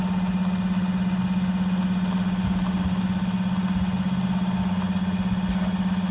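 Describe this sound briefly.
A JAGKING 5330D direct-drive industrial sewing machine runs steadily, stitching through a thick black leather-like strip, with an even hum.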